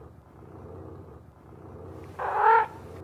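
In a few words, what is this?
cat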